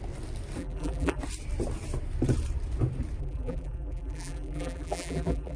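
Clear plastic bag crinkling and rustling as a wrapped power tool is pushed into and lifted out of a cardboard box, with scattered light knocks and scrapes against the cardboard.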